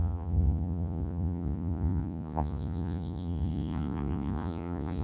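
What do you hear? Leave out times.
Outdoor ambience.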